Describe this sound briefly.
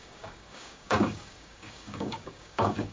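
Hammer striking nails in a wooden pallet: about nine sharp blows.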